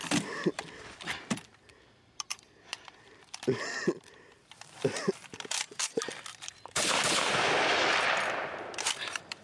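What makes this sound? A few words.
rifle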